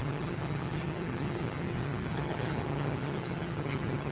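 Steady low mechanical hum with a faint higher tone held above it, the constant background drone of a vast industrial hall.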